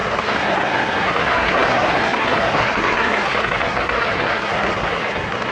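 Audience applauding in a hall, building up at the start, holding steady and thinning out near the end.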